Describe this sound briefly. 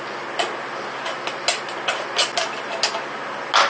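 Tin snips cutting around the bottom of a plastic water bottle: a run of sharp snips and plastic crackles.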